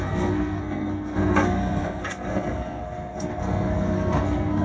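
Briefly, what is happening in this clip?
Heavy machine's engine running steadily, with several sharp metal clanks and knocks.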